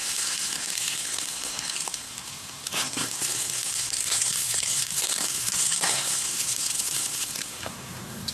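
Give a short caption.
Slice of Spam sizzling in a cast iron skillet over a wood-burning Solo Stove: a steady frying hiss with small scattered crackles.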